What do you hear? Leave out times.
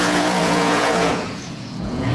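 High-powered drag-racing car accelerating hard.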